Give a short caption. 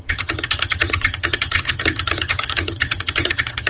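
Fast, continuous typing on a Keychron K6 mechanical keyboard modded with lubed Equalz Kiwi tactile switches, a foam-filled case and lubed, clipped and band-aided stabilisers.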